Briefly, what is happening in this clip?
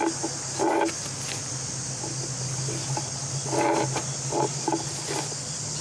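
Insects trilling steadily in the background, with irregular knocks and taps scattered through.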